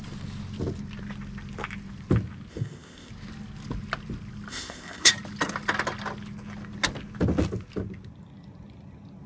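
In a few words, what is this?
engine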